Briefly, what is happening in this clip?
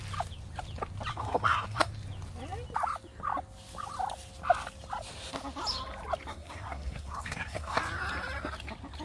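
Backyard hens clucking in a string of short calls.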